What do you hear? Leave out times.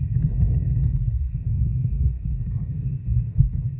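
Muffled low rumble of water moving against a phone recording underwater, with a faint steady high whine.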